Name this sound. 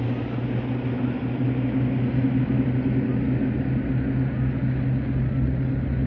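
boat motor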